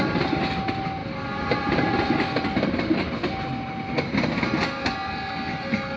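Passenger coaches and a baggage car of a departing train rolling past close by, the wheels clicking over rail joints. A two-tone warning alarm switches back and forth between a higher and a lower note. The sound fades slightly toward the end as the train moves away.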